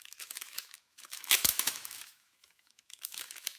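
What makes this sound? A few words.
plastic wrap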